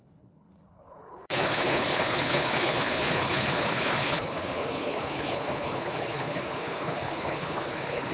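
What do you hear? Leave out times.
Military jet engine noise in pieces joined by hard cuts.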